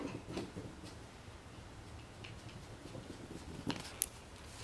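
A small puppy fetching a rope toy on carpet, with faint knocks and handling noises in the first second and a sharp click followed by a second, higher click about four seconds in.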